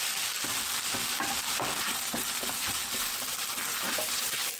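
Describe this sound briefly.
Strips of fish cake sizzling as they stir-fry in hot oil with garlic over high heat, with repeated scrapes and taps of a spatula turning them in the pan.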